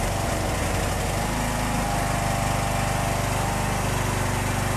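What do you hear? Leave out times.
Riding mower's Briggs & Stratton I/C engine running steadily just after its first start on choke with a newly fitted aftermarket Walbro-style carburetor.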